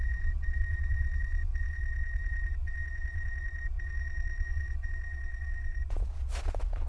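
A deep rumble under a steady high ringing tone that breaks off briefly about once a second. The tone cuts out about six seconds in, and footsteps begin crunching in snow.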